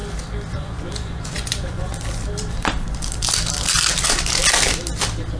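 Foil trading card pack being torn open and its wrapper crinkled: a scatter of short rips and crinkles, busiest about three and a half seconds in.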